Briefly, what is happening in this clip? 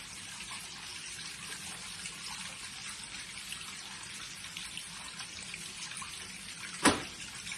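Steady trickling, dripping water.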